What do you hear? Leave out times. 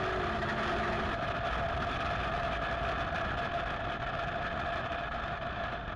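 A donk drag car's engine at full throttle, heard from a camera mounted on the car's body.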